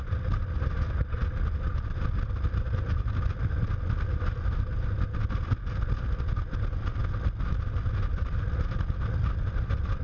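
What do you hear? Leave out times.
Motorcycle cruising at a steady speed: wind rumbling on the camera microphone, with the engine's even drone underneath and no change in speed.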